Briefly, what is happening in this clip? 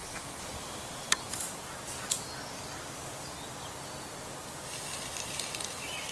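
Outdoor ambience.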